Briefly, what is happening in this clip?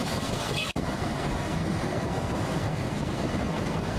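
Steady wind rush and road noise on a motorcycle riding through traffic, buffeting the microphone.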